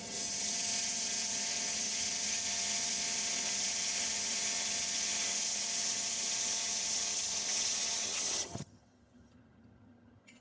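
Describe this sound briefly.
AC TIG welding arc on aluminium pipe, a steady electric buzz with a high hiss.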